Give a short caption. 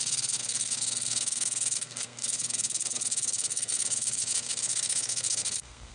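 Copper pipe being rubbed with abrasive paper in quick back-and-forth strokes, a dry scratchy hiss.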